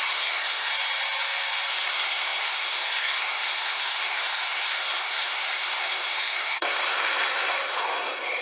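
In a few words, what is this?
lathe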